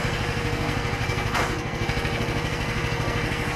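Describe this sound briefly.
Huayee SHY360 mini skid steer's engine running steadily.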